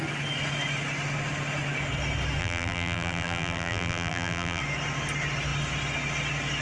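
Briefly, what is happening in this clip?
A vehicle engine idling with a steady low hum.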